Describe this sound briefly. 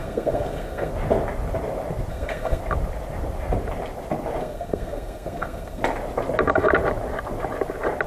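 Footsteps of a person walking on grit-covered concrete, with scattered faint knocks and rustles from their gear.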